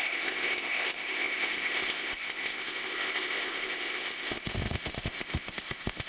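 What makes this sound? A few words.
reciprocating saw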